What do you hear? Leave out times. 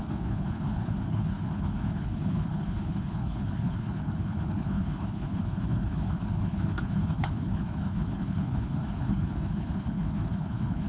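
Steady low cabin noise of a Boeing 777-300ER taxiing, its GE90 engines running at low power, heard from inside the cabin by a window over the wing.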